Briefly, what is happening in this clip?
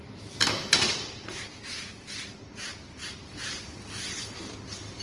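Kitchen handling sounds: a series of short knocks and rustles as the rolls are set on the paper-lined metal tray and the cutting board is wiped.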